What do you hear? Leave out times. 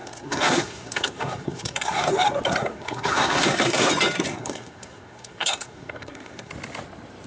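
Anchor chain being hauled aboard a sailboat's bow by windlass and by hand.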